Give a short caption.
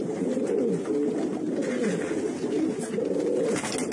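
Domestic pigeons cooing, several voices overlapping into a continuous low, wavering coo with no break.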